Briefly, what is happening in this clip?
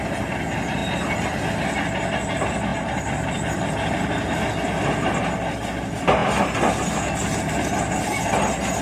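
Dump truck's diesel engine running steadily while its bed tips.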